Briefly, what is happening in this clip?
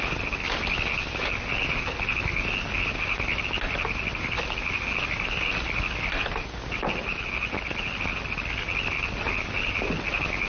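Steady high-pitched chorus of night frogs and insects, with faint scattered clicks and snaps.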